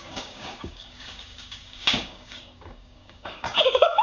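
Plastic paint bottles knocking and sliding on a wooden tabletop as they are shuffled, with one sharper knock about halfway through. About three seconds in, a girl laughs briefly behind her hand.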